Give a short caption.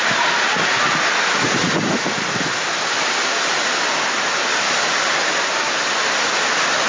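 Heavy downpour: a loud, steady hiss of rain.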